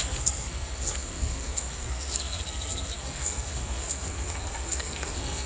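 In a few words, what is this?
insects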